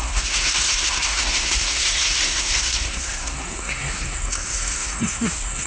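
Outdoor ambience: a steady high-pitched insect buzz over a low rumble, with a few brief rustles in the first half.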